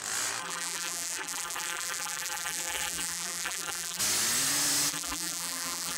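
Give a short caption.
Several three-wheeled ATC racing engines revving hard as the machines pass close by, their pitch rising and falling with the throttle.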